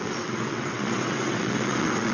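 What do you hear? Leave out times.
A line of heavy cargo trucks driving past close by.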